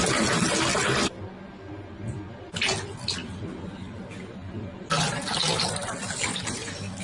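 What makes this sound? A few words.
running water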